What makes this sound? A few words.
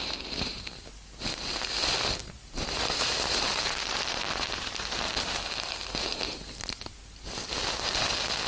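crackling noise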